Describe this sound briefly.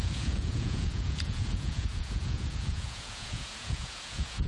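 Wind buffeting the camcorder's microphone outdoors: a loud, low rumble that comes in gusts and eases off briefly a few times.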